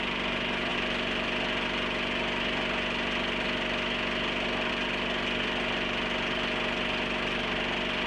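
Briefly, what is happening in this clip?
Film projector running: a steady mechanical whir and clatter over a constant hum, starting abruptly and holding unchanged.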